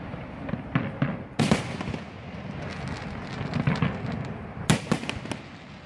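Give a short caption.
Aerial fireworks shells bursting in quick succession.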